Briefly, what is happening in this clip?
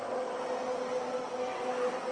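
Waltzer-type spinning barrel ride running: a steady rolling rumble of the cars on the tilted platform, with a constant hum underneath.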